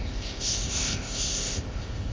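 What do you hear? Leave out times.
Pencil sketching on paper: faint, short scratching strokes in quick, irregular runs.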